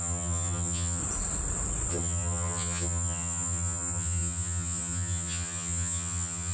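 Steady high-pitched insect trill in summer woodland. From about three and a half seconds in, low wind rumble buffets the microphone.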